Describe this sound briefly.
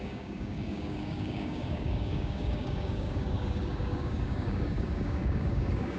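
Empty coal gondolas of a freight train rolling past on the rails.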